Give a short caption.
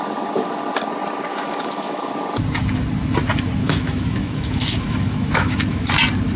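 Scattered small metallic clicks and rattles of hands working loose a hose fitting at a Honda Today scooter's carburetor, with the engine off.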